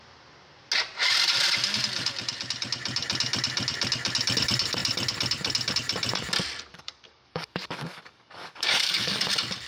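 A 125 cc air-cooled single-cylinder mini quad engine being started with the choke pulled. It is loud for about six seconds and then stops, and a second short start attempt comes about a second before the end.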